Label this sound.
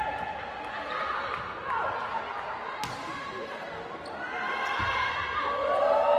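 volleyball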